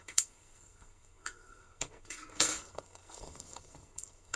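Light clicks and clatter of small craft pieces being handled and set down on a tabletop, with a brief rustling scrape about two and a half seconds in, the loudest sound.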